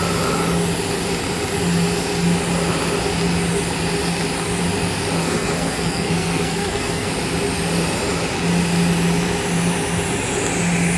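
TIG welding arc from an Everlast Powertig 250EX burning steadily on a stainless steel pipe cap at 175 amps while filler rod is fed into the puddle: a continuous buzz with hiss.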